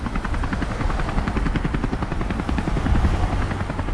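Helicopter rotor chopping in a fast, steady rhythm over a deep rumble, starting abruptly at the very beginning.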